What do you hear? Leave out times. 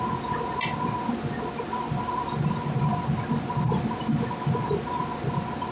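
Steady hum of printing-plant machinery, with a throbbing low rumble under two steady tones.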